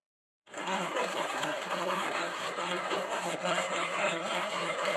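Electric mixer grinder (mixie) running steadily at speed, blending jackfruit bulbs with water into a pulp in its steel jar. It starts suddenly under a second in, after a brief silence, with a steady motor hum.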